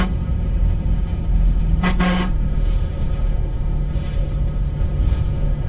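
Two short blasts of a vehicle horn, one right at the start and one about one and a half seconds in, over the steady low rumble of a moving coach.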